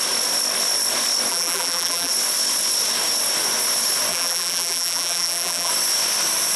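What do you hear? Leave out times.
Four Allison T56 turboprop engines of a Lockheed C-130H Hercules running as it taxis past close by: a steady, loud propeller drone with a high-pitched turbine whine over it.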